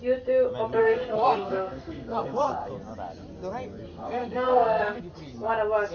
Easyjet Flight 4678 from Milano Malpensa Terminal 2
Along with about 60 other flights that day, also no. 4678 was cancelled, causing uprise among the passengers. mobility is sacred...